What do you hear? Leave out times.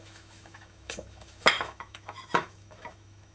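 Raw chicken breast being rinsed by hand in water and white vinegar in a ceramic bowl: wet splashes and drips, with scattered sharp clinks against the dish.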